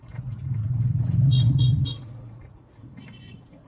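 A motor vehicle's engine passing by, swelling to a loud hum about a second in and dropping away just after two seconds, with three brief high-pitched bursts near its loudest point.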